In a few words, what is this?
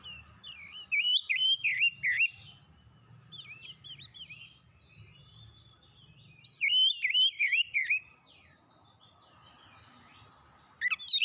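magpie-robin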